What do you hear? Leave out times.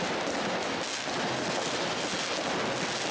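Fireworks display going off: a dense, continuous volley of bangs and crackling from aerial shells bursting overhead.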